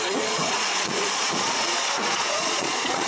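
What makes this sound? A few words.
wooden planks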